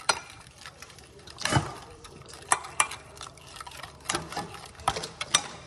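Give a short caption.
Metal spoon stirring seasoning into melted butter in a glass Pyrex measuring cup, with irregular light clinks and scrapes of the spoon against the glass.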